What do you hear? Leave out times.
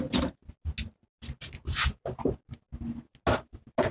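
Irregular clicks, clinks and short metallic scrapes from a motorcycle coil-spring shock absorber and its parts being handled against a bench vise.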